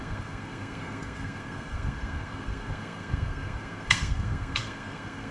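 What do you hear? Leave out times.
Wooden spatula stirring chunky corn and chicken soup in a pot.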